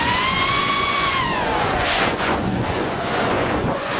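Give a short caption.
ImpulseRC Reverb FPV racing quadcopter's brushless motors and propellers whining, the pitch dipping and rising with the throttle.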